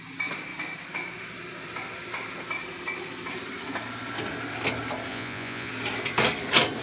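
Keys clicking and jangling in the lock of a steel almirah's small built-in locker. Near the end, a couple of loud metal clanks come as the thin sheet-steel locker door is shut.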